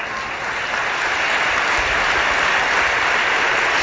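Audience applause from a large hall, heard faintly through the stage microphone, swelling a little in the first couple of seconds and then holding steady.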